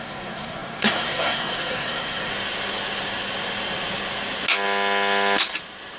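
Nordmende Transita transistor radio on FM: a click from the switches, then faint hiss from the speaker while the tuning dial is turned, with no station coming in, a sign that the FM section is dead. Near the end a second click brings a buzzing tone for about a second, cut off by a third click.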